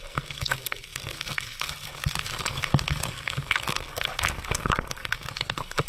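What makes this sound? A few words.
water splashing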